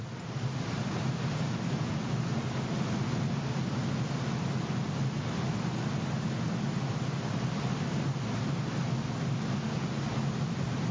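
Room tone during a moment of silence: a steady, loud hiss with a low hum underneath. There is a brief knock just after the start.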